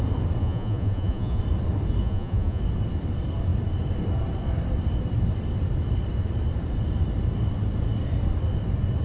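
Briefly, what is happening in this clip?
Crickets and other night insects singing steadily in several high, shrill bands.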